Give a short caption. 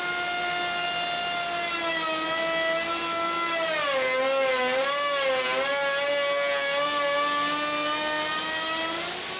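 Festool OF2200 plunge router running flat out while its bit cuts a wide, deep groove in wood.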